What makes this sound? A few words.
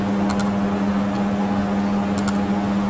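hum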